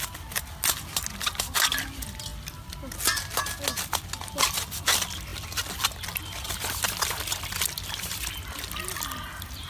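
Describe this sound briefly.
Small kitchen knife cutting through a raw cabbage head in a steel bowl.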